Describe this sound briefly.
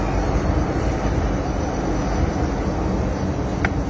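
Steady road and engine noise inside a moving car's cabin.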